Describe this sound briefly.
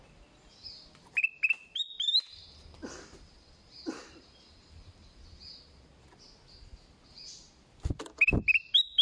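Black-crested bulbul calling.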